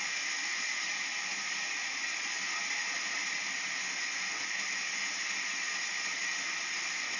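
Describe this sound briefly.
Large sawmill band saw running, its blade cutting through a big squared hardwood log with a steady, unbroken whining hiss.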